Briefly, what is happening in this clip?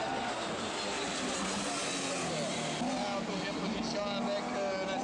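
Super 1600 rallycross car engine running hard around the circuit, its note rising and falling as it revs through the gears.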